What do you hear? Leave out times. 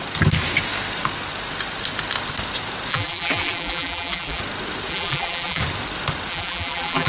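Hands handling the opened Sony Xperia Z2 Tablet and its flex cables: scattered small clicks, taps and brief rustles, with quiet stretches between.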